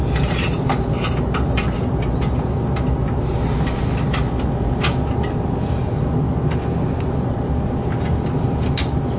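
Metal expansion-slot covers being fitted into the rear slots of a PC case: scattered light clicks and taps, most of them in the first half, with a couple more near the end.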